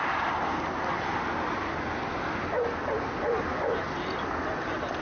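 Search-and-rescue dog barking at the sealed freezer that hides a person, a bark alert that signals a found victim: four quick barks about three seconds in and one more at the end, over a steady hiss.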